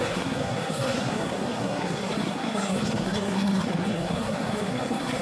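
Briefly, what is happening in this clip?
Steady low background rumble with a faint constant hum and a few faint high chirps.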